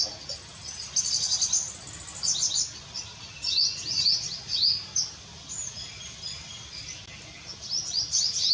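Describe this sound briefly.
Male purple sunbird singing.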